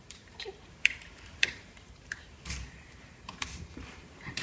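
Light, irregular plastic clicks from the buttons of a handheld infrared remote being pressed and handled, about ten soft clicks with gaps between them.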